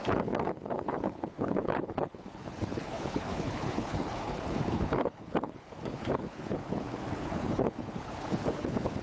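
Wind buffeting the microphone on an open ship's deck, loud and gusty, over the wash of a rough sea against the hull.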